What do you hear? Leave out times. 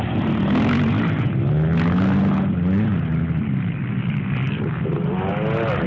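Off-road enduro motorcycle engines revving hard and easing off over and over, their pitch rising and falling continuously.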